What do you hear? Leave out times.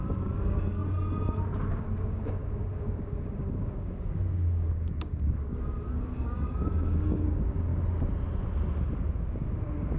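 Road traffic heard from a moving bicycle on a busy street: a steady low rumble with vehicles passing now and then, their sound sweeping in pitch as they go by.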